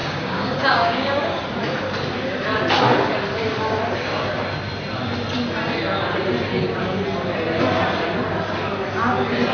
Sevilla, Provinz Sevilla, Spanien - Sevilla - Pizzeria Uoni
At the Pizzeria Uoni. The sound of the location while people order pizza slices and drinks.
international city sounds - topographic field recordings and social ambiences
Sevilla, Spain, 9 October 2016